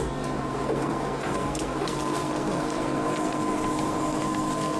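Induction cooktop humming steadily under a stainless steel mixing bowl: a held whine over a lower hum, with a few faint clinks.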